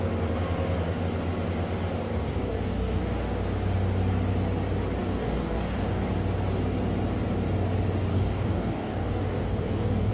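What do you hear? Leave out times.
Bobcat S750 skid-steer loader's diesel engine running steadily.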